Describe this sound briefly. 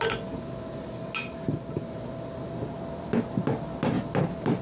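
A metal bar used as a slide hammer along an M14 barrel, tapping the operating rod guide back into position. A few light metallic clinks come first.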